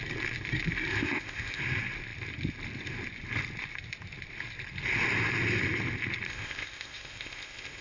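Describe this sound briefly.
Muffled underwater sound picked up through a camera housing.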